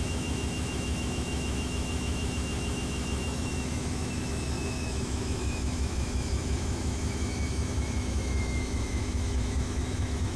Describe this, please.
Washing Machine Rinse, Empty, Spin
Washing machine rinsing, emptying out and doing a spin cycle.
domestic-appliances, rinsing, spin, spin-cycle, washing, washing-machine, water